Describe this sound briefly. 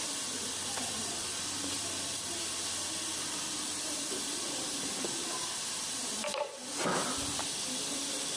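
Steady hiss of pressurised gas escaping from a leaking stainless-steel-to-copper pipe joint on a refrigeration system under pressure test.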